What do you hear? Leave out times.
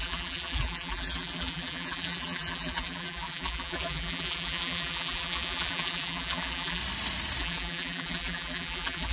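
Barbecue-sauced chicken drumsticks sizzling on a hot grill, a steady hiss.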